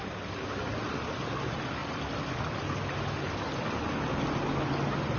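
Steady outdoor ambience: an even, rushing, water-like hiss with a faint low hum underneath that grows a little louder near the end.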